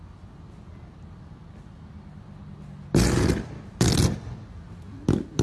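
Four loud explosive bursts from an electrical fire at the base of a utility pole, over a low steady rumble: two half-second blasts about three and four seconds in, then two short sharp pops close together.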